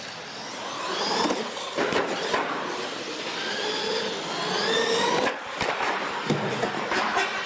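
R/C monster trucks racing on a concrete floor: motors whining, rising and falling in pitch as they accelerate, with the clatter and knocks of the trucks' tyres and chassis hitting the floor. One truck tumbles and flips near the end.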